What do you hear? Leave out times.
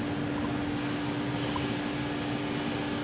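Electric-motor-driven wood dust collector running steadily: an even rush of air from the fan with one constant tone over it.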